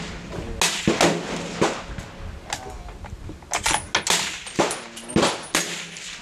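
Gunfire on a shooting range: about a dozen sharp reports at an irregular pace, some only a fraction of a second apart, each with a short ringing tail. Shots this close together come from several guns firing, not one bolt-action rifle.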